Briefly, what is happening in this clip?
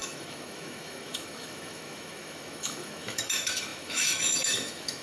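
Metal fork clinking against a plate.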